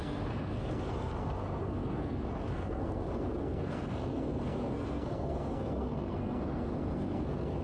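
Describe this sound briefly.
CH-53K King Stallion heavy-lift helicopter, its three turboshaft engines running.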